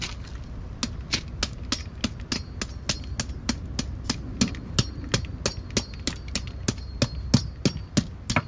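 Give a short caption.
Kitchen knife scaling a whole sea chub (Kyphosus) on a wooden board.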